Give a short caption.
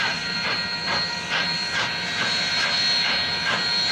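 Union Pacific 844, a 4-8-4 steam locomotive, approaching under steam with the Shiloh Limited excursion cars. Its exhaust beats grow louder and more distinct as it nears, over a steady hiss.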